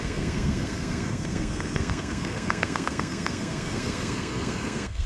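Canister gas camping stove burner running with a steady roar, a few light clicks sounding over it in the middle; the roar stops abruptly near the end.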